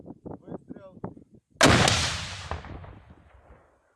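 Anti-tank grenade launcher fired: one sudden, very loud blast nearly two seconds in, with the echo rolling away over the next two seconds. Low voices talk before the shot.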